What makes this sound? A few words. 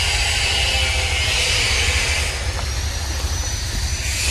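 cicadas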